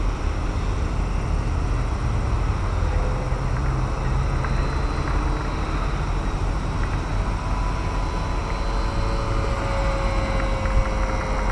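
Wind buffeting and rumbling on the microphone, with the faint whine of a distant RC model plane's brushed electric motor drifting slightly in pitch as it flies.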